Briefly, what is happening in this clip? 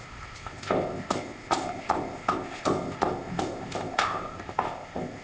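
A hand screwdriver driving a screw into the metal bracket of a clothes-drying rack.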